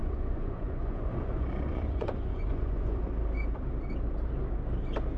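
Tractor diesel engine running steadily, heard from inside the cab of the small 6200 tractor, with a rattly drone. Two sharp knocks sound about two and four and a half seconds in, and a steadier hum in the engine note sets in just before the end.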